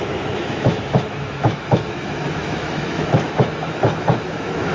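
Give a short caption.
South Western Railway Class 444 Desiro electric multiple unit approaching and running along the platform. A hum and motor whine grow steadily louder.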